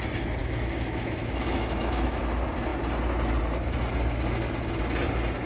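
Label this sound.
machinery hum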